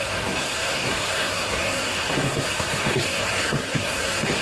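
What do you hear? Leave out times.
Electric hand mixer running steadily, its beaters working flour and cocoa powder into creamed butter and sugar.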